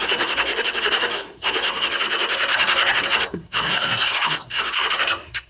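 Fast rasping rub close to the microphone, in three long stretches broken by brief gaps about a third and two-thirds of the way through.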